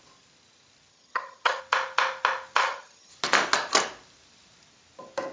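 A round wooden mallet tapping a planer knife held in a sharpening jig, nudging the knife's height. Six evenly spaced taps, each with a short metallic ring, then a quicker cluster of about four taps and two lighter ones near the end.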